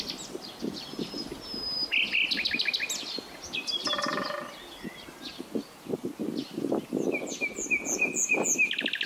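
Common nightingale singing: varied phrases of rapid repeated whistled notes, with a buzzy rattle about four seconds in and a fast run of short repeated notes near the end.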